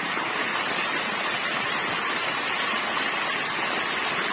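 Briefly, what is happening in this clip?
Small waterfall: thin streams of water falling over a rock face and splashing into a shallow pool, a steady, even rush of water with no let-up.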